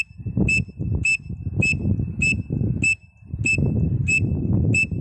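Pen-cap whistle blown in cupped hands to imitate a grey francolin (teetar) call: about a dozen short, high-pitched notes repeated evenly, a little over half a second apart, over a steady low rumble.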